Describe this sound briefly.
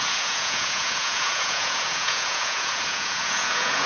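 Water splashing and churning around the tyres and body of a Land Rover Discovery as it wades through a shallow river, a steady hiss with hardly any engine sound.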